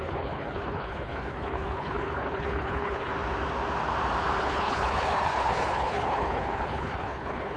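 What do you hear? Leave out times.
Jet airliner engines running at taxi power: a steady whine with two held tones over a rushing noise.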